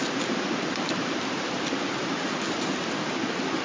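Wood campfire crackling: a steady hiss with scattered sharp pops, one louder snap about a second in.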